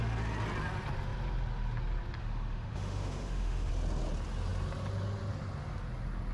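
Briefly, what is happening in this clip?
MPV driving along the road: steady engine hum with tyre and road noise.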